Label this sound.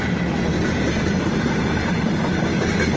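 freight train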